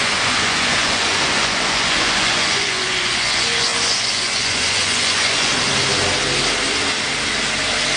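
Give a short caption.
Peppercorn A1 Pacific steam locomotive 60163 Tornado drawing slowly into the platform, with a steady, loud hiss of steam.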